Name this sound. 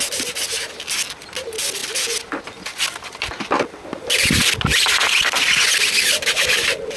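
pressure washer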